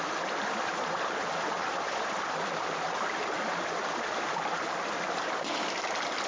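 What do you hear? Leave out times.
Shallow stream flowing steadily over rocks.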